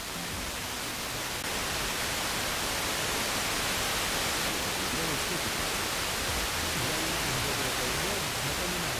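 FM radio receiver hiss: the last of a broadcast breaks up into static as the receiver is tuned off the station, and about one and a half seconds in it settles into loud, steady interstation noise. Faint traces of a weak broadcast wander beneath the hiss later on.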